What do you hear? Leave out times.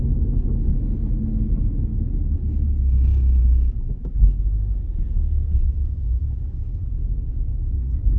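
Road and engine rumble inside the cabin of a moving car, a deep drone that swells and eases with the driving.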